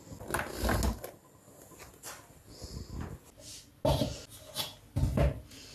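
A plastic food-processor bowl being handled and tipped out over a wooden board with dough inside: a few separate dull knocks and clunks, the sharpest about three and a half and five seconds in.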